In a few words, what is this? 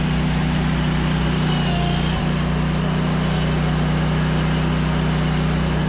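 lawn mower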